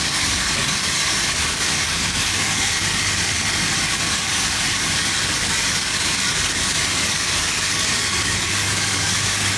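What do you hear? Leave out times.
Industrial machinery on an inkjet marking line running continuously: a steady loud hiss with a low hum underneath.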